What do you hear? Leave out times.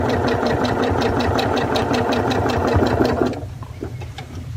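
Janome Memory Craft home sewing machine stitching at a steady speed during free-motion ruler quilting: a motor hum with a rapid, even ticking of the needle.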